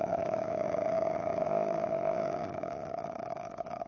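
A man's vocal fry: one long, low creaky rattle of the voice held on a single vowel, tapering off near the end. It is demonstrated as an exercise that brings the vocal cords together to retrain correct closure.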